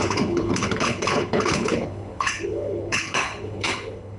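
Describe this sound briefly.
Aluminium pressure cooker lid being twisted open, lifted off and set down on the stove: an irregular run of metal clinks and knocks.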